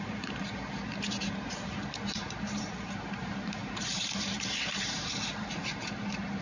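Card paper being folded and creased by hand: soft rustles and scattered light ticks, one sharper tick a little under two and a half seconds in and a brief rustling swish just past halfway. A low steady hum sits underneath.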